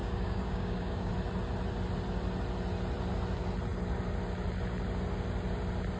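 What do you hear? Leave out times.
Aquarium air pump running with a steady mains hum, made of several fixed low tones that do not change.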